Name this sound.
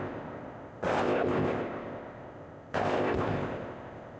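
fireworks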